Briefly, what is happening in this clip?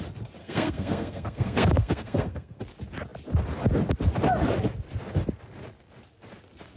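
Irregular knocks, thuds and rubbing from a phone being handled right against the microphone while the person holding it moves about.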